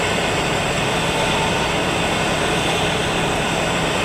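Steady city background noise: a continuous low rumble and hiss with no distinct events.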